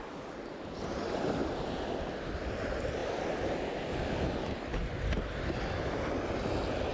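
Wind buffeting the microphone in a steady low rumble, with surf washing on the shore behind it.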